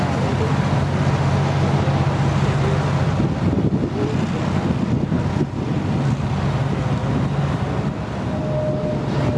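Steady drone of a large engine running, over the constant rushing hiss of a fire hose stream spraying water onto a burnt semi trailer, with wind on the microphone.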